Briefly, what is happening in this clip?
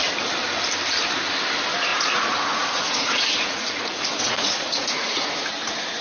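Handheld shower head spraying water onto a wet cat and the bathtub floor: a steady hiss of running spray, with a few brief sharper splashes.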